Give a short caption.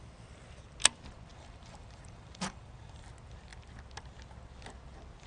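Sharp clicks and knocks from handling a baitcasting reel and rod during a cast.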